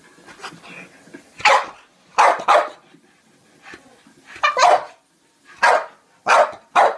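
French bulldog barking in alarm at a toy clown: about eight short barks at uneven gaps, starting about one and a half seconds in.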